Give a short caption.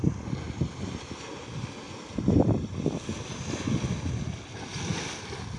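Wind buffeting the microphone in gusts, over the wash of small waves on the shallow shore.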